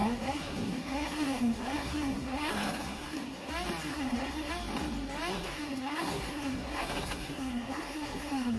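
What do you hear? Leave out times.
Kawasaki Z900 inline-four through an Akrapovič full-system exhaust, revved over and over.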